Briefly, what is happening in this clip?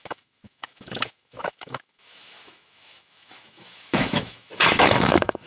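Lengths of hardwood knocking and clicking against each other and the wooden workbench as they are picked up and laid out.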